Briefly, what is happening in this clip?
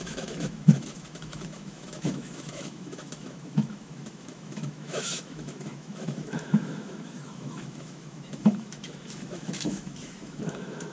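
Hands working overhead on a PVC condensate drain line and foam-insulated refrigerant line: scattered light clicks, taps and rustling, with a few soft breaths.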